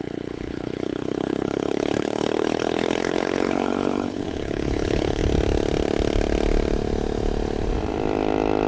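Honda Monkey 125's single-cylinder engine accelerating under way, rising in pitch. About four seconds in, the pitch drops suddenly as it shifts up a gear, then rises again.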